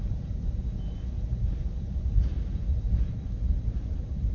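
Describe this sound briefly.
Cabin noise of an Airbus A319 taxiing on the ground: a steady low rumble with irregular bumps.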